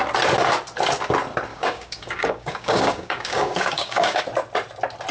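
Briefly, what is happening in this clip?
Crinkling and crackling of a plastic and cardboard action-figure package being handled and pulled apart: a busy run of quick rustles and clicks.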